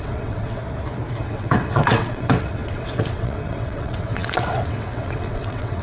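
A cooking utensil knocks sharply against a pot of simmering soup: four clinks in quick succession about two seconds in, and one more about halfway through. A steady low hum runs underneath.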